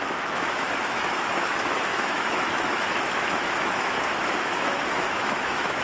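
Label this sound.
crowd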